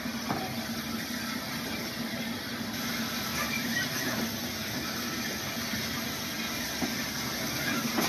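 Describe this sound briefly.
Steam locomotive working a train away.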